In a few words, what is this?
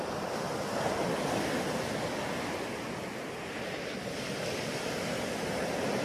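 rushing noise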